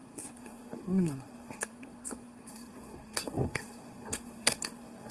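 Close-up mouth sounds of a person chewing ramen noodles: wet smacks and clicks scattered through, with a short hummed "mm" of approval about half a second in. A steady low hum runs underneath.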